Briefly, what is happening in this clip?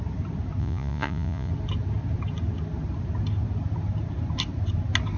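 Small metal weight cubes clicking now and then as they are picked up with tweezers and set into a wooden pinewood derby car's weight pocket.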